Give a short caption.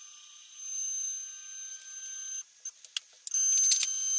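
Nema 23 stepper motors of a QueenBee Pro CNC router whining as the axes drive to their home positions.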